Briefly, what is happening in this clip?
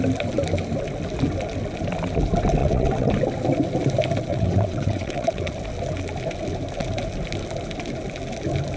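Underwater sound heard through a camera housing on a scuba dive: a muffled low watery rush of the divers' exhaust bubbles, swelling several times as breaths go out, with scattered faint clicks.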